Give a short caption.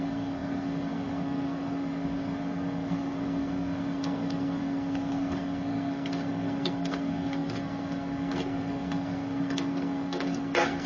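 Aviation snips cutting the thin sheet-metal edge of an engine valley pan.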